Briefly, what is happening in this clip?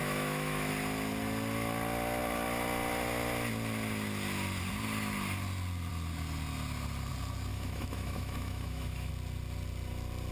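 KTM Super Duke's V-twin engine at full race pace on track, its pitch climbing under acceleration and falling away into the corners several times over, with sudden breaks in the pitch a few times. Wind rush on the low-mounted camera runs under the engine.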